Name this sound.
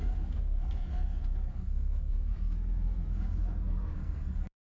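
vehicle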